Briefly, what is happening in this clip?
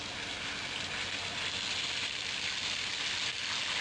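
A lifted Jeep SUV fording a deep, flooded river crossing: water rushes and splashes around its wheels, growing steadily louder as it comes closer.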